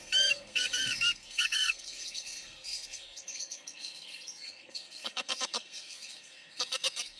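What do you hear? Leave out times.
Bird calls: three runs of about four short, arched chirping notes, with a few single notes between them, and a few short sharp sounds.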